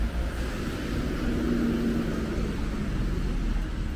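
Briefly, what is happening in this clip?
City street traffic on wet pavement in the rain: a steady low rumble of passing vehicles under an even hiss, with two short sharp hisses.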